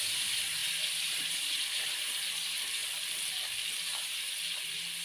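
Chopped garlic sizzling in hot oil in a wok while it is stirred with a spatula that scrapes the pan now and then; the steady hiss eases slowly.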